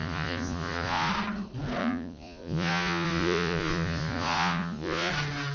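A man speaking into a handheld microphone, with a short pause about two seconds in.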